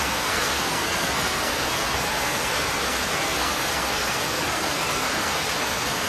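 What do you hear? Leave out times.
Heavy rain pouring steadily, a dense even hiss of rain on surfaces.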